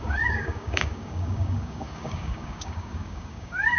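Two short mewing calls that rise and fall, one just after the start and a louder one near the end, with a sharp click about a second in.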